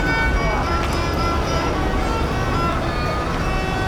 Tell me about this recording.
The elderly in the singing outside the MRT station, Sony PCM D50 + Soundman OKM II